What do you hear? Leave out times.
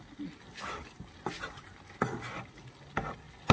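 Metal spoon stirring and turning egusi frying in palm oil in a coated cooking pot, with irregular scrapes and knocks against the pot.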